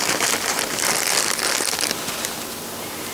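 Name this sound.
plastic bag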